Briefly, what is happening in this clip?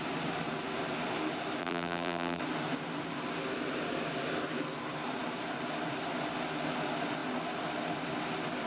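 Countertop blender with a variable-speed dial blending a strawberry banana smoothie of fruit, milk and ice. It runs quieter at low speed.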